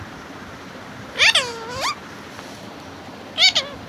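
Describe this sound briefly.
Caged green parakeets calling.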